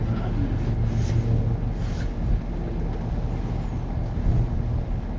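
A steady low engine hum, with a few faint clicks and light rustles over it.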